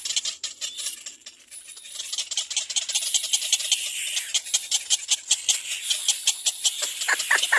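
Little black cormorant chicks begging to be fed: a fast run of short, high-pitched cries, several a second. Near the end the cries grow louder and fuller.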